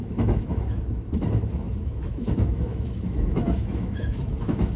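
Limited Express Thunderbird running at speed, heard inside the passenger car: a steady low rumble of wheels on rail with short knocks about once a second.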